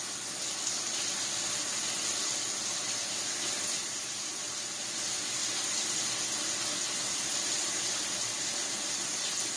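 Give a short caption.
Water spraying from the fill inlet into the tub of a GE belt-drive top-load washing machine during the fill stage of the wash cycle: a steady splashing rush.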